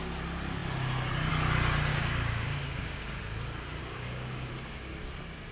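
Motor scooter passing close by, its engine and tyre noise swelling to a peak about one and a half seconds in and then fading, over a steady low engine hum.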